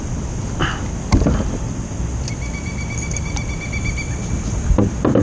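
Knocks of gear being handled against a plastic kayak: one about a second in, then three or four sharp ones in quick succession near the end, the loudest sounds here. A faint, thin, high note with a slight pulse runs for about two seconds in the middle.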